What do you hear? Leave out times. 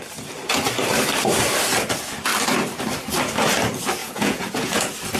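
Cardboard drone box being handled and its tight-fitting lid worked off: a run of cardboard scrapes and rubs with many small knocks and taps.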